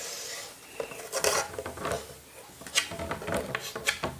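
Chalk scraping along a wooden ruler on a blackboard, then a series of light knocks and taps from the ruler and chalk against the board.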